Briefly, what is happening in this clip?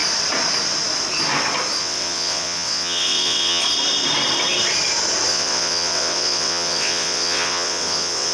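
Steady, high-pitched chirring of insects.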